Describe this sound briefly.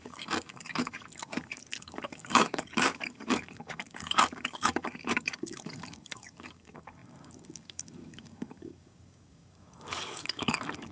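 Close-miked eating of jjapaghetti black-bean instant noodles: steady wet chewing with small clicks.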